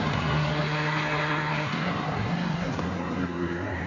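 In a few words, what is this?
car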